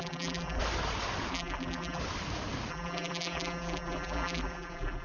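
Water rushing past the bow of a motor-sailing sailboat, with wind buffeting the microphone: a steady rushing hiss over a low rumble.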